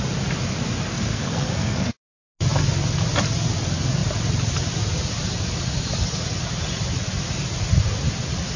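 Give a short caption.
Steady low rumble of background noise.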